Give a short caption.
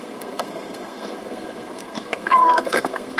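Tiny plastic Petit Block mini-bricks clicking and tapping as they are pressed together and picked from a pile.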